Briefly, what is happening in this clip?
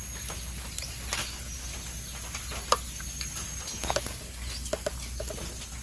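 Outdoor farm ambience.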